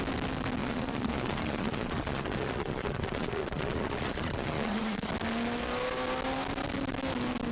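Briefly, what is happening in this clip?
Racing sidecar outfit's engine running hard on a circuit, heard onboard over heavy wind noise.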